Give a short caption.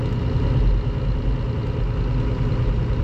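Scania K360IB bus's DC13 straight-six diesel engine running steadily at an unchanging pitch.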